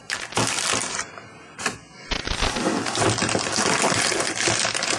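Plastic accessory bags crinkling and cardboard packaging rustling as a hand rummages in a camera box, in quick light clicks and crackles. There is a short pause about a second in before the rustling picks up again.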